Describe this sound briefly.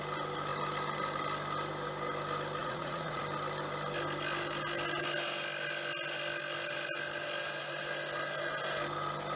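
Bench grinder running with a steady motor hum while a dull drill bit is sharpened on the grinding wheel.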